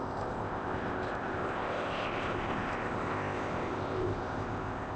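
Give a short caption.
Street traffic: a vehicle passing.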